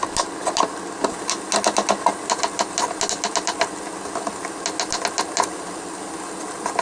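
Kitchen knife slicing a king oyster mushroom on a wooden cutting board: quick, sharp taps of the blade striking the board at about five a second, in a long run and then a shorter one, with a few single taps around them.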